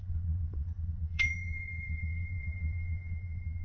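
A single bright, bell-like ding struck about one and a half seconds in, ringing on as one high steady tone for about three seconds, over a low steady rumble.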